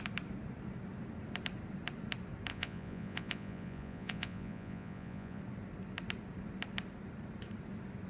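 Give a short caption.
Small tactile push buttons on a YiHi SX350 vape chip board clicking, pressed singly and in quick runs of several presses, as the chip is locked, switched on and powered off. A steady low hum runs underneath.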